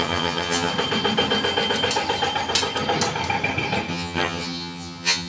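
A small motor running with a fast, steady pulsing that stops about four seconds in, followed by a few sharp clicks.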